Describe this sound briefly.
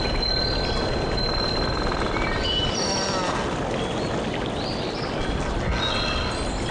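Garden ambience of birdsong chirps over a faint steady hiss.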